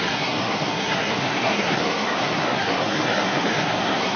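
Floodwater of Bastedo Creek rushing steadily over and through a washed-out gravel road, spilling down in a small waterfall. The creek is swollen with snowmelt and heavy rain.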